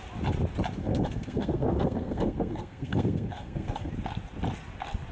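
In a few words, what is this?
horse hooves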